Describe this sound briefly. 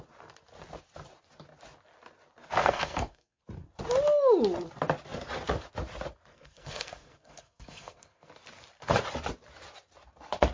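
Plastic packaging crinkling and rustling as dumbbell-stand parts are unwrapped and handled, with irregular clicks and several louder knocks of the parts.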